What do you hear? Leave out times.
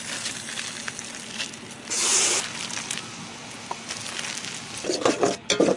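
A metal ladle stirring and scraping in a large metal pot of water, with repeated clinks against the pot, over stretches of hissing noise.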